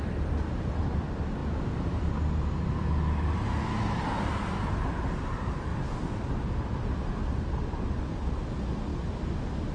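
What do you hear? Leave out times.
Road traffic: a steady low rumble of passing cars and other motor vehicles.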